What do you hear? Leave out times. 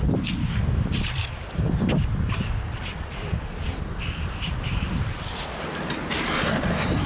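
Wind rumbling on the microphone.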